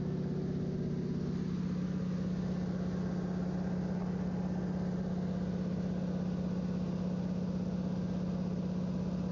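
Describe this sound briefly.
Small single-engine floatplane's piston engine and propeller running steadily in cruise flight, a loud constant drone.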